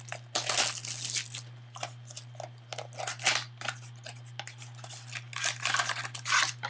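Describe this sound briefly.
Trading-card packaging handled by hand: foil pack wrappers crinkling and cardboard box packaging tearing, in irregular bursts of rustling and crackling, over a steady low hum.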